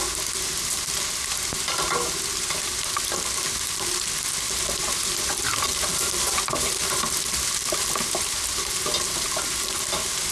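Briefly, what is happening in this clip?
Steady crackling hiss of rain pattering and dripping on leaves, with scattered sharp clicks of drops, a few of them louder.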